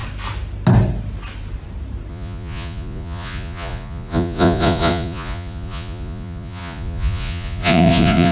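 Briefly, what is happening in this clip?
Scattered knocks and clinks of hard objects.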